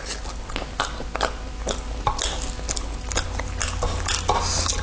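A person chewing a mouthful of soft durian crepe, with many small, irregular mouth clicks. Near the end there are light scraping sounds as a fork and spoon work at the crepe on the plate.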